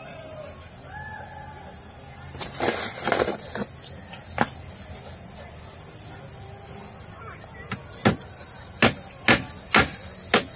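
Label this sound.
woodworking strikes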